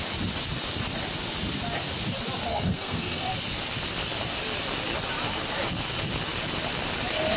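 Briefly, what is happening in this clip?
Miniature live-steam locomotive letting off steam.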